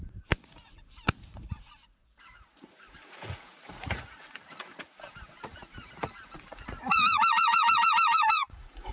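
A goose call blown close to the microphone: a loud, rapid run of about ten quick wavering notes lasting under two seconds, starting about six and a half seconds in. Before it come a couple of sharp clicks and fainter calling from geese flying overhead.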